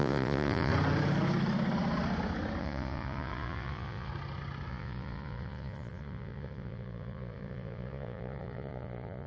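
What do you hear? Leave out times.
PZL M-18B Dromader's nine-cylinder radial engine idling on the ground with the propeller turning.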